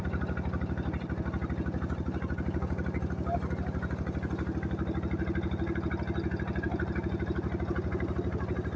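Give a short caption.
Tube well's pump engine running steadily with an even, rapid beat, and water gushing from the outlet pipe into the tank.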